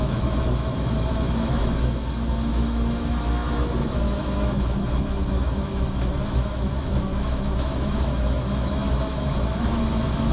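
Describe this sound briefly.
VW Lupo GTI race car's 1.6-litre four-cylinder engine running hard, heard from inside the stripped cockpit over heavy road and tyre rumble. The engine note rises and drops several times with throttle and gear changes.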